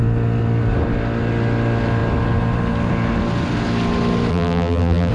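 Outboard motor of a small open boat running at steady cruising speed, one even hum that holds its pitch, with water rushing past the hull.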